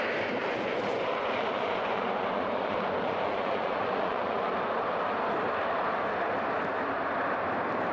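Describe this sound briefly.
McDonnell Douglas MD-11 airliner's jet engines running at high thrust on a wet runway.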